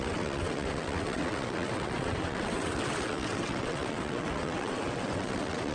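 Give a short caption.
Steady rush of ocean surf, with an irregular low rumble underneath.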